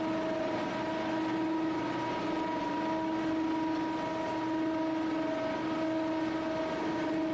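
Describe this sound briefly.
Industrial vacuum loader pulling dark dust through its suction hose nozzle: a steady whine made of several fixed pitched tones over a rushing hiss, unchanging in pitch and level.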